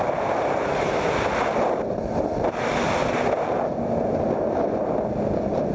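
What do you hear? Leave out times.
Motorcycle engine accelerating under heavy wind noise on the microphone.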